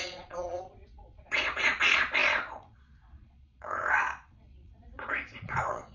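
Congo African grey parrot chattering in speech-like mumbles and calls, four short bursts with pauses between, the first a pitched, voice-like call.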